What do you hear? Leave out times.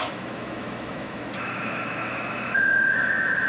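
Amateur packet radio data heard from the transceivers' speakers: short bursts of two-tone modem warble.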